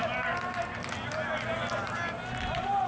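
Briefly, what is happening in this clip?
Several voices shouting and calling out at once.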